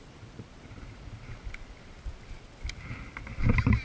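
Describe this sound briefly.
Water lapping and knocking against the hull of a small boat on a lake, in irregular low pulses.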